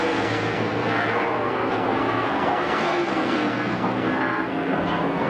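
NASCAR stock cars' V8 engines running on the track, loud and continuous, several engine notes bending in pitch as cars pass by.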